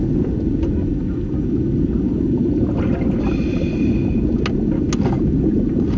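Underwater sound picked up by a submerged camera: a steady low rumble of moving water, with a few faint clicks scattered through it.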